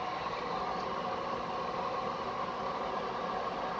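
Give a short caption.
Oil-fired stove burning veggie oil, giving a steady rushing hum with a few held tones.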